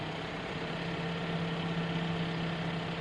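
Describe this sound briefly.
Heavy military truck diesel engine idling with a steady low hum.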